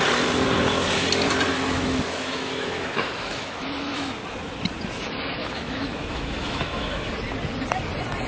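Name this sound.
outdoor ambience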